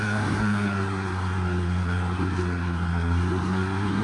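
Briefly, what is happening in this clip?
CAT D6R XL crawler bulldozer's diesel engine running steadily as the dozer pushes dirt with its blade.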